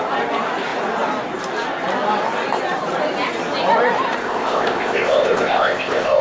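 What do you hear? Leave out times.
Crowd chatter: many people talking at once, the babble of a busy restaurant patio.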